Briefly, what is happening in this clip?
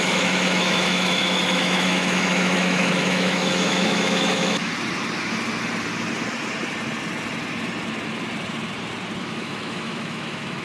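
Heavy diesel engines of tractors and a truck working hard as the tractors tow a loaded semi-truck.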